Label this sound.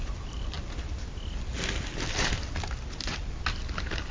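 rustling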